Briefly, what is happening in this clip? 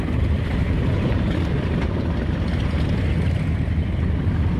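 Cruiser motorcycle engines idling: a steady, loud low rumble.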